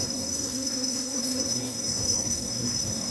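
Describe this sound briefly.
CNC vertical lathe turning a large forged steel ring, its tool cutting under heavy load with coolant flowing: a steady machine hum with a high whine.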